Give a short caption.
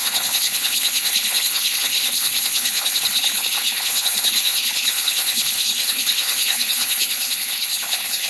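Small electric motor of a miniature concrete pump running steadily with a fast, even rattling pulse while it pushes concrete out through the hose.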